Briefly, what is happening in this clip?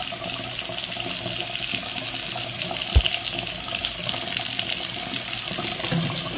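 Water running from a newly installed single-handle bathroom faucet in a steady, unrestricted stream into a ceramic sink, while the installation is checked for leaks.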